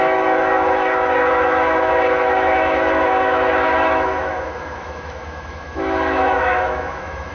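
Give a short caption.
BNSF diesel locomotive's multi-chime air horn sounding a series of long and short blasts for a grade crossing as a tank-car train approaches at speed.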